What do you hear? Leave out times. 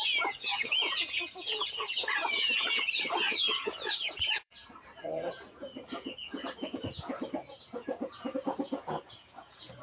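A flock of chickens clucking continuously, many short overlapping calls.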